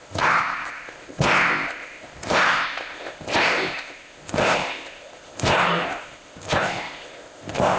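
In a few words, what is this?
hammer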